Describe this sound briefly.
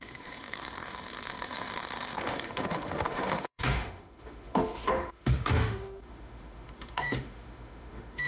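Kitchen handling sounds: knocks of a drawer and containers, and plastic rice-cake packaging crinkling and being cut open.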